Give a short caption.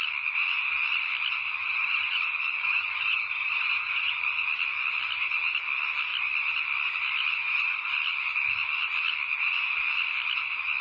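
A dense, steady night chorus of frogs calling, unbroken.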